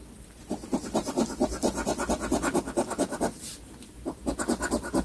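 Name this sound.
scratch-off ticket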